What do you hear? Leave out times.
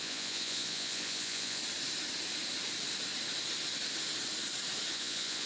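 Air-ambulance helicopter's turbine engine running steadily on the ground: a continuous high whine over a rushing hiss.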